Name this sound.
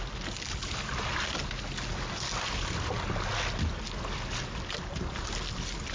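boat at sea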